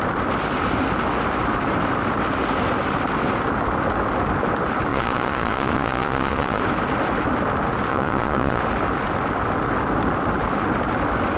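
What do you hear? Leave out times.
DN iceboat sailing at speed: a steady, loud rushing noise of its steel runners on the ice and wind over the boat.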